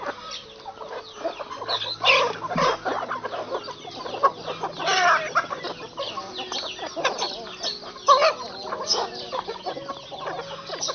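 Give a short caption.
Chickens clucking and calling, many short calls overlapping.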